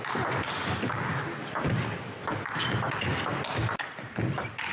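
Table tennis rally: a plastic ball clicking sharply off rubber-faced bats and the table in a quick, uneven rhythm of about two to three hits a second.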